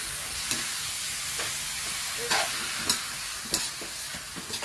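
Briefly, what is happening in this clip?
Raw chicken pieces sizzling in hot oil in a steel wok, a steady frying hiss.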